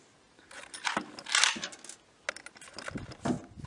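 Metallic clicks and a brief sliding scrape as the bolt of a Desert Tactical Arms SRS bolt-action bullpup rifle is worked by hand between shots. The clicks start about a second in.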